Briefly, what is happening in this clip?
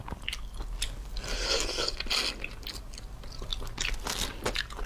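Crayfish shells cracked and peeled by hand, mixed with crunchy biting and chewing of the crayfish. A steady run of small cracks and clicks, thickening into denser crackling a few times.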